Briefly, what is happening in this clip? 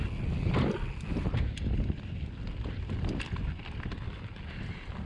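Mountain bike riding down a dirt singletrack: wind buffeting the camera microphone over the tyres rolling on dirt.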